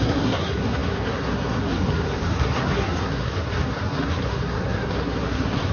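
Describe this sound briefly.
Diesel tractor engine running steadily as the tractor drives along a road, a continuous low hum.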